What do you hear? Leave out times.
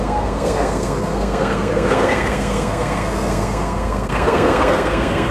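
Heavy demolition excavators' diesel engines running steadily at a concrete demolition site.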